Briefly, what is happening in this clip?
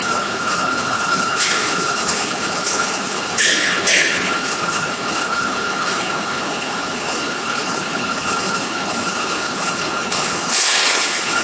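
MIG welder laying short stitch beads on a steel frame rail's cap-off plate.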